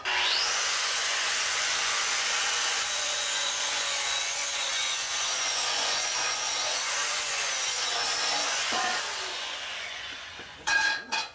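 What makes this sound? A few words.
angle grinder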